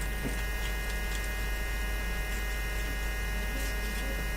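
Steady low electrical hum with a few faint steady high tones, and no distinct event.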